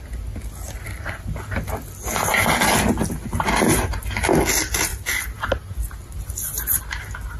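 Jute twine being threaded through a drilled hole in a plastic bowl and pulled through by hand: irregular rough rustling and scraping, with a few louder bursts in the middle.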